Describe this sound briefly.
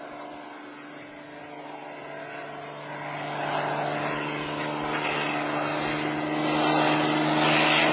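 Cessna AgTruck crop-duster's six-cylinder piston engine and propeller droning steadily, growing louder as the plane comes in on a low spraying pass.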